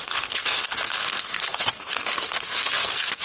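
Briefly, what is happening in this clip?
Paper rustling and crinkling as an envelope and card are pulled out among packing paper.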